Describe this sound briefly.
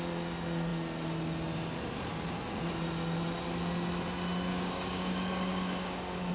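Kawasaki Z900's inline-four engine through an Ixil SX1 full exhaust, running under way at a fairly steady mid-rev note.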